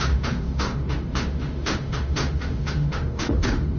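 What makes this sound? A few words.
clicking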